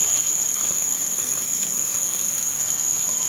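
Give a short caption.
Swamp insects holding one steady, high-pitched drone over a steady patter of water dripping through wet foliage after rain.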